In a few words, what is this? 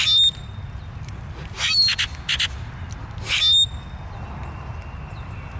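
blackbird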